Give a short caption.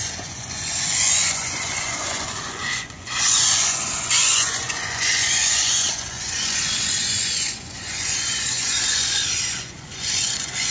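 Electric radio-controlled cars driven on wet asphalt: a high motor-and-gear whine that swells and falls away with each burst of throttle, over a hiss of water spray from the tyres.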